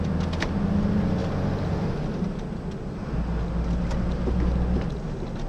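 Delivery truck's diesel engine running under way, heard inside the cab, with road noise and a few short rattles about half a second in. The engine note shifts in the middle as the truck pulls along.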